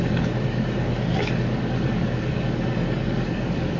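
Steady low background hum of room noise, with one faint, brief sound about one and a half seconds in.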